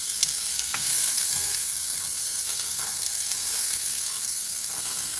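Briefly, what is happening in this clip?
Diced onion sizzling in hot oil in an enamelled cast-iron pan while a spatula stirs and scrapes across the pan bottom, lifting the browned beef bits.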